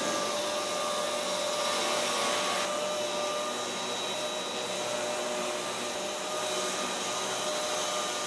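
Pneumatic orbital sander running against a car body panel: a steady airy whine over a hiss.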